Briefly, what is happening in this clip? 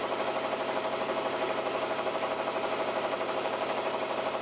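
Small wooden lake boat's engine running steadily: a fast, even chugging with a steady mid-pitched hum.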